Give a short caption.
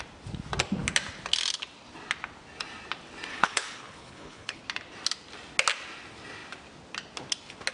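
Socket ratchet clicking in short irregular runs as the bolts around the Nissan Murano's CVT oil pan are loosened one after another.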